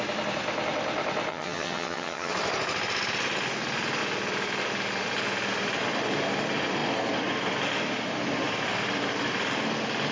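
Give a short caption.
The 10 HP Greaves single-cylinder diesel engine of a walk-behind double drum road roller runs with a steady, fast knocking beat while the roller is driven forward.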